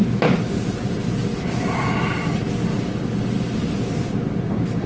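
Felt chalkboard eraser rubbing across a blackboard, wiping off chalk, with a short sharp noise about half a second in and another at the end.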